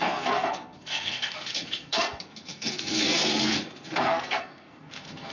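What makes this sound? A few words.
wheel fitting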